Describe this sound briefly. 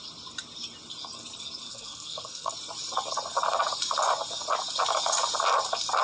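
Wind buffeting the microphone of a bike-mounted Cycliq camera while riding.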